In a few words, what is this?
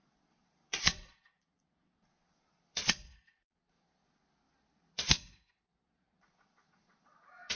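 air rifle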